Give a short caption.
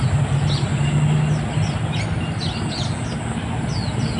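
Small birds chirping over and over in quick, short calls, over a steady rumble of street traffic.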